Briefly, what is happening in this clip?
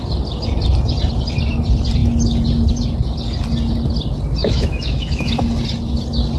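Birds chirping over a low outdoor rumble.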